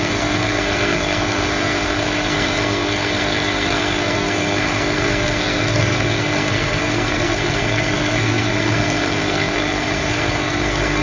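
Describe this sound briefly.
Small aquarium pump running with a steady electric hum as it aerates a goldfish bowl.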